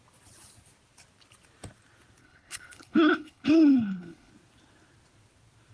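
A woman's two short wordless vocal sounds about three seconds in, the second a hum that falls in pitch, like a throat clear followed by a "hmm". Before them, faint rustling and a small click as glitter tape is pulled from its roll and pressed down.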